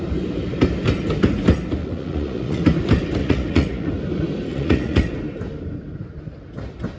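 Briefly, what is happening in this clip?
Steam-hauled passenger train passing close by.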